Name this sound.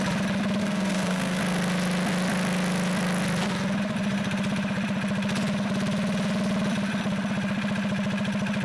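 small engine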